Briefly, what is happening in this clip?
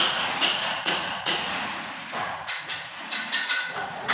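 Steady hammering.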